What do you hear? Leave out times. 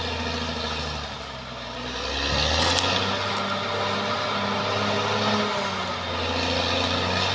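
Caterpillar D6R XL crawler bulldozer's diesel engine running steadily as it pushes earth with its blade.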